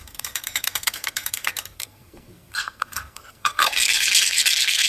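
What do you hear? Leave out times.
Small plastic beads rattling and clicking in a metal muffin tin as they are stirred and a toy figure is pushed through them, first as a quick run of clicks.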